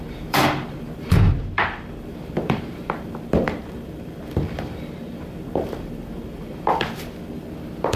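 Black leather boots stamping and stepping on a hard tiled floor: a series of irregular sharp knocks and thuds, the heaviest and deepest one about a second in.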